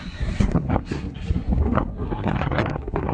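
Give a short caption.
Wind buffeting an action camera's microphone in a constant low rumble, with scattered footsteps and knocks on gravel and a wooden deck.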